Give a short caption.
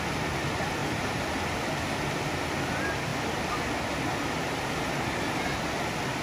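Steady rush of water pouring out of culvert pipes under a concrete causeway into a stream.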